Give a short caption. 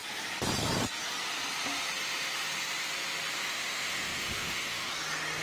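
Hand snips cutting sheet iron in several separate strokes over a steady hiss.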